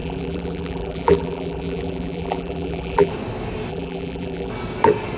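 Scoop clinking against a tub of vanilla bean powder, three short ringing taps about two seconds apart, over a steady background hum.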